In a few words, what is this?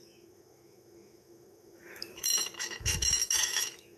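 stones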